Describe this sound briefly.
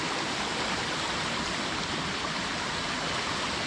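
Steady rush of water from a jungle waterfall and its rocky stream.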